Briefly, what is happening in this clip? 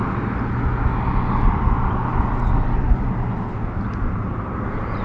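Wind buffeting the microphone, with an uneven low rumble over a steady outdoor hiss and a few faint ticks.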